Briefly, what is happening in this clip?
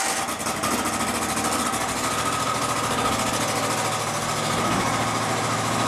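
Exmark Lazer Z zero-turn mower's 27 hp Kohler V-twin engine.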